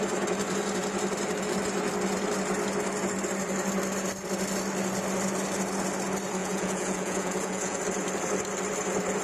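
Steel-ball grinding machines running: a steady machine hum over a constant noisy rush of steel balls circulating in the grinding plates, with a brief dip about four seconds in.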